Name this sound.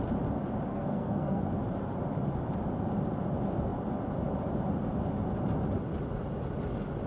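car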